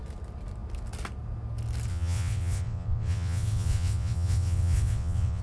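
Small plastic bags crinkling and rustling as they are handled. A low, steady rumble grows louder from about two seconds in.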